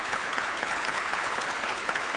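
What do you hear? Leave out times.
Audience applauding: after a brief hush.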